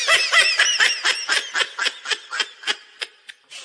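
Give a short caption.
High-pitched snickering laughter in a rapid string of pulses.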